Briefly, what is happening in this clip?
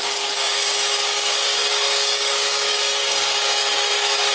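Stick (MMA) welding arc from an Oshima MOS 200N inverter welder, crackling and hissing steadily as the electrode burns.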